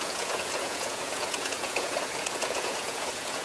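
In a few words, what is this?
rain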